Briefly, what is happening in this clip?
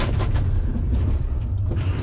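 Steady low hum and rumble of a gondola lift cabin riding the haul cable.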